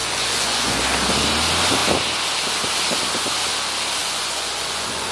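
Dry fallen leaves rustling and crackling in a dense, rain-like hiss as a UAZ Hunter ploughs into a deep drift of them, with the engine running low underneath.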